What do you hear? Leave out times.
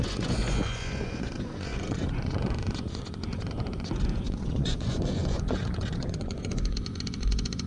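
Racing kart engine running at a steady low idle.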